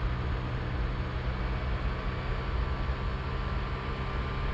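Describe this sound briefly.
Honda Click i scooter's single-cylinder engine running at a steady cruising speed, its pitch holding nearly level, with wind rumbling on the phone's microphone.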